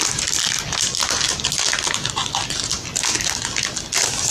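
Foil wrapper of a Pokémon booster pack crinkling in the hands as it is worked open, a quick irregular run of crackles that dies away near the end.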